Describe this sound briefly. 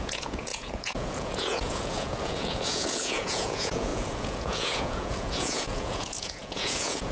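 A person biting into and chewing a broccoli floret: a run of sharp bites and chews at irregular intervals.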